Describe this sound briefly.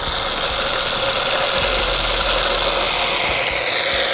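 Brushless-powered 1/8-scale RC car (Redcat Earthquake 8E) running on asphalt: a high motor and gear whine with tyre noise.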